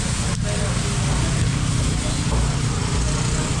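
Steady background din of a busy open-air market: a low rumble under an even hiss, with faint distant voices and a single sharp click about half a second in.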